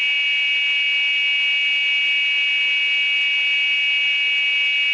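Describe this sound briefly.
Craftsman 10-inch contractor table saw running, driven by its 1.5 hp enclosed motor through a freshly dressed V-belt.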